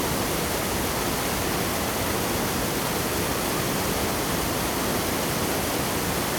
Farmland irrigation waterways
Zoom H2n MS+XY